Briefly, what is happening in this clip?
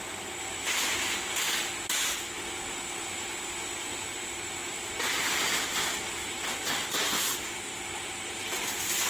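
Inclined belt conveyor running with a steady hum. Several sharp knocks and rustles come over it as plastic-wrapped bags and packs land on and move over the roller bed at its foot.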